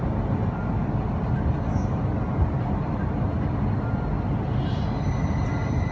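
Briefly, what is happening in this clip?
Electric Heathrow Express train running at speed, heard from inside the carriage as a steady, even rumble.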